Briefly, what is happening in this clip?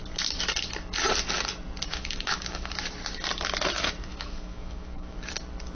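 A hockey card pack's wrapper being crinkled and torn open, in several irregular bursts of rustling and tearing.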